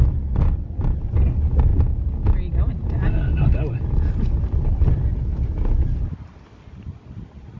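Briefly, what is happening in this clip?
Truck cabin noise while driving on a wet mountain road: a loud, low rumble of engine and tyres with many small knocks and rattles.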